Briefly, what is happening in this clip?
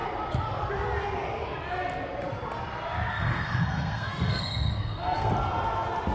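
Indoor basketball game sounds in a large, echoing gym.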